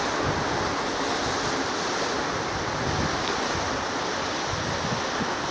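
Steady, even hiss with no distinct sound events, and a single faint click about three and a half seconds in.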